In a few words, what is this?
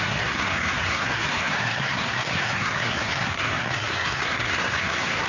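rain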